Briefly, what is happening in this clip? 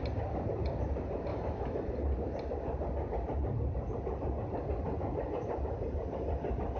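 JR West 201 series electric commuter train running at speed, heard from inside the lead car: a steady deep rumble of wheels and running gear with faint scattered ticks, as it crosses a steel truss bridge.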